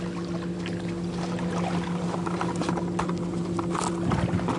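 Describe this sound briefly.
Steady low drone of a boat engine running at a constant pitch, with scattered small clicks and knocks over it.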